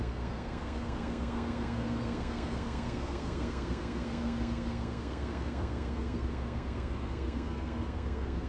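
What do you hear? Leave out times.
Amtrak passenger train noise: a steady low rumble with a constant hum over it.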